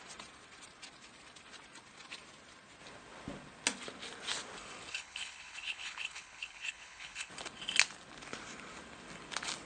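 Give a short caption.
Light clicks and handling noise from gloved hands working a small wire and cord.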